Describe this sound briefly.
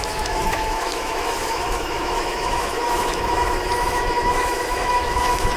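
An electric bike's motor whining steadily while the bike is ridden.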